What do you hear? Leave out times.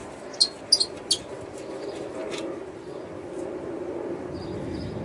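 A few light metal clicks as the freshly removed brake caliper bolt and its socket are handled.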